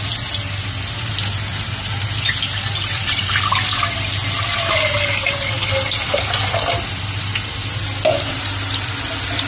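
Water poured in a steady stream into an aluminium saucepan for soup stock, with a tone that slides down in pitch midway. A single sharp knock comes about eight seconds in.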